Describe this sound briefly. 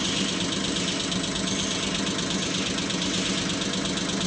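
CR708 common rail test bench running steadily as it holds rail pressure for a Bosch injector's leak test.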